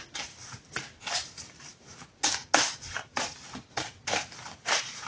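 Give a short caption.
Tarot cards being shuffled by hand.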